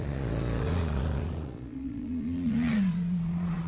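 An oncoming motorcycle passing close by the car. Its engine builds to a peak about a second in, then its note falls steadily in pitch over the last two seconds as it goes past.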